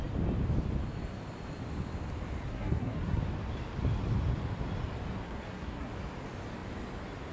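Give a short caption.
Outdoor street noise.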